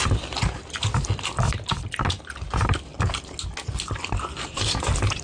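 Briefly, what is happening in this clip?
Close-miked eating by hand: wet chewing and lip smacking with the squelch of fingers mixing rice and fish curry. The sound comes as a steady run of irregular clicks and squishes.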